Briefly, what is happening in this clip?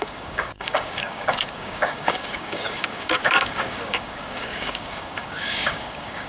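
Steady, high-pitched insect chirring, pulsing rapidly without a break. Scattered faint clicks and taps.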